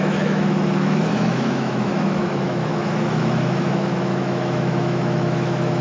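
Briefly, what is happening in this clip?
Diesel train engine idling with a steady drone.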